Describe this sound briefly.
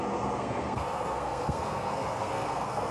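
A large steel grinding drum (a ball mill) turning, with its load rolling inside it, used to grind the raw material for the ceramic.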